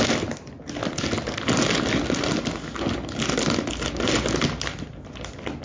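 Plastic bag of dry penne rigate crinkling as it is gripped and turned in the hands, with a brief lull about half a second in.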